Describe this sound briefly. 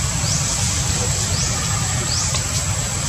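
Forest ambience.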